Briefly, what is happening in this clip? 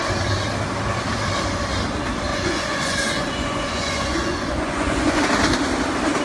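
Empty autorack freight cars rolling steadily past, with a continuous rumble and the wheels clacking repeatedly over rail joints. A steady squeal of wheels on the rails runs underneath.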